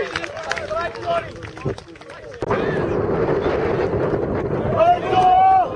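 Players' voices calling out on an outdoor football pitch, then, after an abrupt change about two and a half seconds in, steady wind buffeting the camera microphone, with a loud shout near the end.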